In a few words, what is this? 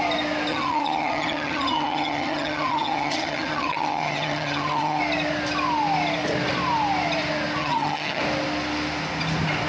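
machinery hum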